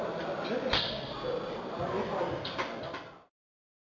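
Loaded barbell set down into the bench rack's metal hooks, a single sharp clang about a second in, followed by a few lighter metal clinks; the sound cuts off suddenly shortly before the end.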